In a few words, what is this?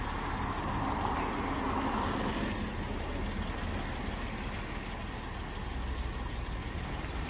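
road traffic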